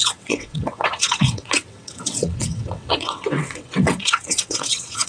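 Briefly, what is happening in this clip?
Close-up eating sounds: a person chewing and biting a mouthful of fried rice and meat dipped in vinegar, with many short wet clicks and smacks.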